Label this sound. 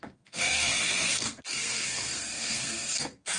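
cordless drill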